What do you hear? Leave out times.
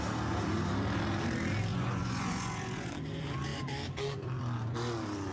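Engines of several pickup trucks racing together in an autocross heat, their overlapping engine notes loud and steady.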